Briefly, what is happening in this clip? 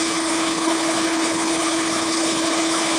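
Electric hair clippers running steadily while shaving a man's head.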